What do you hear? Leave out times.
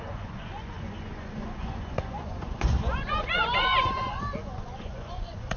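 Background voices of a crowd of spectators talking.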